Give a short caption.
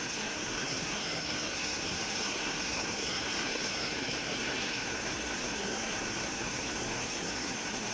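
Steady, loud engine-room din of a ship's running Hanshin marine diesel main engine, with the hum and hiss of auxiliary pumps and machinery, unchanging throughout.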